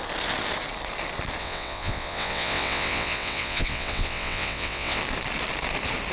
Sound effects > Natural elements and explosions
start of smoking shish
tobacco, smoking, shisha